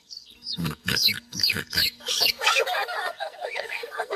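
Farm animal calls: a quick run of high, falling chick peeps mixed with pig oinks and squeals, starting about a second in.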